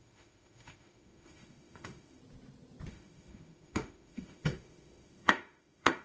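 Clatter of a ceramic plate being lifted from a microwave and set down on a wooden table: a few light knocks, then two sharp knocks about five and five and a half seconds in.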